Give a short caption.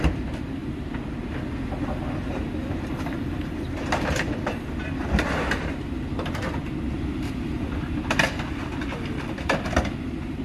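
Steady low rumble of a moving school bus, with frequent rattles and clunks scattered through it.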